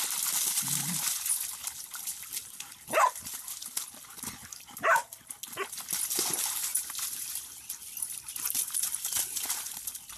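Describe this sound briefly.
Dogs splashing and wading through a muddy puddle.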